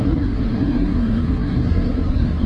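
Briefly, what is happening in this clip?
Honda 919's inline-four motorcycle engine running at low speed.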